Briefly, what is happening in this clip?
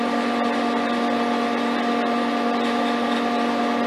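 A few metallic knocks at the lathe chuck.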